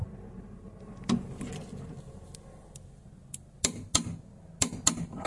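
Metal hand tools worked on the fuel filter banjo bolt: a socket extension and torque wrench give a scattered series of sharp metallic clicks and clinks, bunched together about four seconds in and again near the end.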